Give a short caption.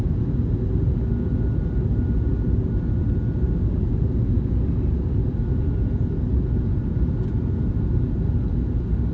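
Airliner cabin noise from a window seat of an Airbus A321neo on approach: its Pratt & Whitney PW1100G geared turbofan engines and the airflow make a steady low rumble.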